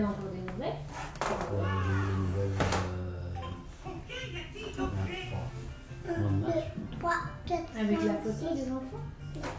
Court-St.-Étienne, Belgique - Family life
A classical family life in Belgium. In a peaceful way of life, people discuss and young children plays.